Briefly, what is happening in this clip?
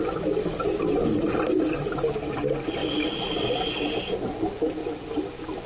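Scuba diver breathing through a regulator, heard underwater.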